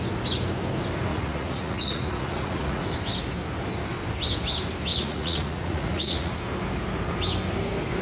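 Small birds chirping: short high chirps repeated irregularly, about one or two a second, over a low steady background rumble.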